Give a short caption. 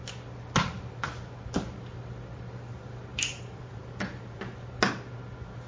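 Children's body percussion.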